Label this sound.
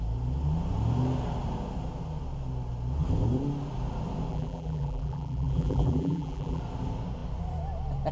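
car engine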